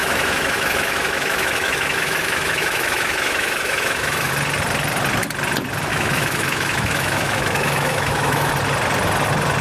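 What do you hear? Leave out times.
A 1989 Mitsubishi Pajero's turbo-diesel engine running at idle.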